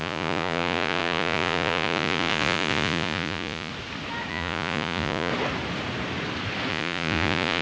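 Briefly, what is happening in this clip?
Small ocean waves breaking and washing up a sandy beach.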